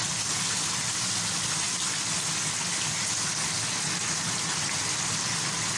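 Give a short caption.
Flour-dredged milkfish (bangus) pieces frying in hot oil in a pan: a steady, crackling sizzle like rain.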